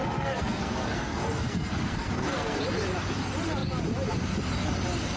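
A large flock of birds gives scattered squealing calls that glide up and down in pitch, over a steady hum of traffic.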